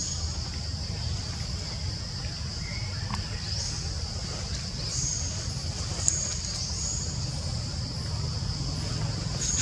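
Steady high-pitched drone of insects, cicadas or crickets, with short high chirps several times over it and a low rumble underneath.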